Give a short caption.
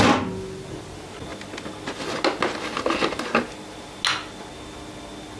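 Kitchen handling sounds.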